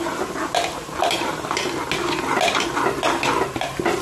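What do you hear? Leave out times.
Steel spoon scraping and clinking against the sides and bottom of an aluminium pressure cooker as onions are stirred in hot oil, over a light frying sizzle.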